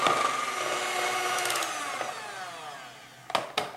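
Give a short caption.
Electric hand mixer beating a cream cheese mixture in a bowl with a steady whine.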